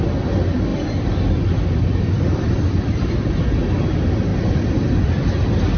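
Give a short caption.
Freight train of open-top coal cars rolling past at close range: a steady low rumble of steel wheels on rail.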